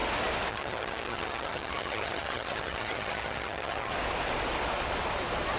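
Steady rushing wash of water, with car tyres sloshing through floodwater that covers the street.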